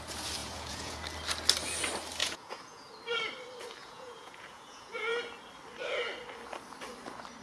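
Brush and twigs rustling as branches are handled, with a low hum, then after a sudden cut a quieter forest path where four short animal calls sound at uneven intervals.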